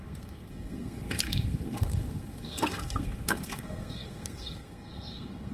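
Whole onions and carrots dropped into a large aluminium stockpot of water, plopping in with three splashes about a second apart.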